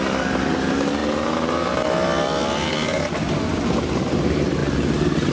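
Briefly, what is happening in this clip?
Several motorcycles ride slowly past one after another, their engines running at low revs and overlapping.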